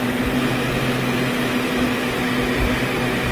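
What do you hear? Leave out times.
Steady low hum over an even hiss: room background noise.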